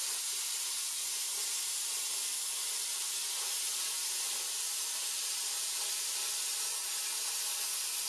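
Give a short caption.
Plasma cutter torch cutting through sheet metal: a steady hiss from the arc and its gas jet, holding even throughout.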